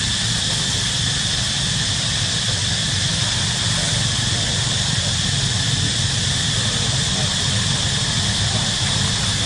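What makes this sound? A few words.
insects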